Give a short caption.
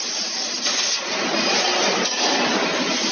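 Laser tube-cutting machine cutting a metal tube.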